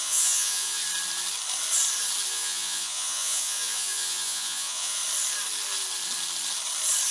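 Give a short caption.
Electric wood carving machine (Tokyo Automac Handcraft Deluxe HCT-30S) switched on and run in rotary mode, its sander wheel grinding the face of a Japanese yew block.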